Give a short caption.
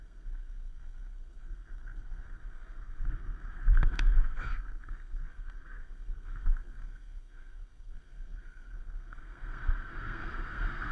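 Snow hissing and scraping under a rider descending powder, with wind buffeting the helmet camera's microphone.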